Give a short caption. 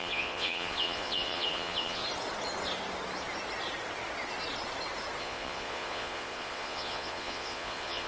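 Shallow stream flowing steadily over stones, with small birds singing in short chirping bursts several times over the top.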